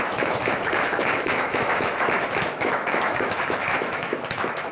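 Audience applauding, a dense run of many hands clapping that begins to fade near the end.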